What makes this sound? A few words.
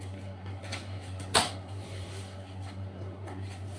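handling noise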